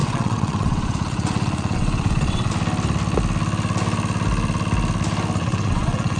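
A small engine running steadily at a constant speed with a rapid, even pulse. It cuts off abruptly near the end.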